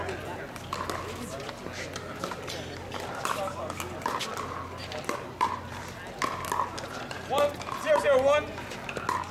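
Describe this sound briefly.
Pickleball paddles striking a hard plastic ball.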